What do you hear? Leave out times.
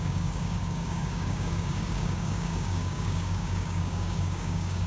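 Fishing boat's engine running steadily under way, a deep constant hum.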